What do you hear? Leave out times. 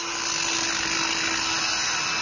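Handheld rotary tool with an abrasive bit grinding grooves into a steel axe head cut from a circular saw blade, a steady high-pitched whine.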